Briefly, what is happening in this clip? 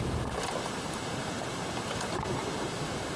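Irregular clicks and a few short low thumps as the ignition of a 2012 Chevrolet Impala is tried with a jump box attached. The engine does not start or run, a no-start fault.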